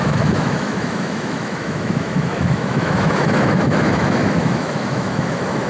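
Storm surf breaking on a sandy beach in hurricane conditions: a steady rush of waves that swells up around three and a half seconds in, with a low rumble of wind on the microphone underneath.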